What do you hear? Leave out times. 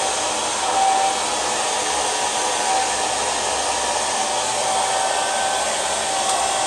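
Handheld hair dryer running steadily, blowing air onto slicked-back hair: a steady rush of air with a faint whine.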